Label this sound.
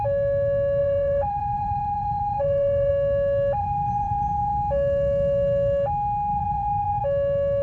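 crossing alarm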